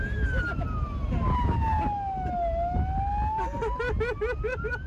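Police car siren wailing, slowly rising for about two seconds, falling, then rising again. About four seconds in, a quick string of short chirping calls sounds over it.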